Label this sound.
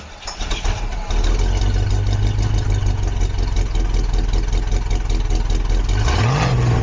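car engine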